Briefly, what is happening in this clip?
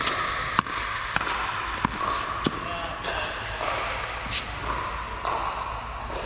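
Pickleball paddles hitting the ball in a quick exchange at the net.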